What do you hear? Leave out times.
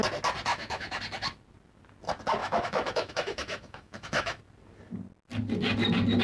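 Bass tagelharpa horsehair string bowed.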